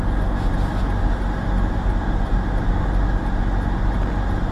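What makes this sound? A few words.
car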